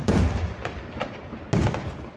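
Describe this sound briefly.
Fireworks display.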